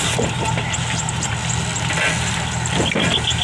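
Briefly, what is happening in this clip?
An engine running steadily at a low hum, with a few short knocks over it.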